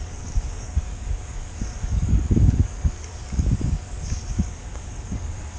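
Low rumbling and soft, irregular thumps from wind and handling on a hand-held camera's microphone while the man moves about, with faint high chirping in the background.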